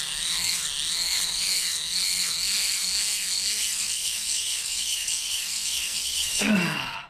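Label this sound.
synchronous motor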